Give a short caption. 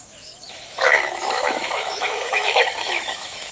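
Indian leopard giving a loud, deep, throaty roar from somewhere among the boulders.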